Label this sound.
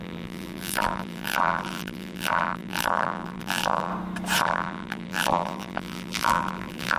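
knife chopping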